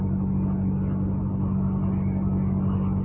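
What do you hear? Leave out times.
Chicken and potatoes sizzling gently in masala in a wok, over a steady low hum.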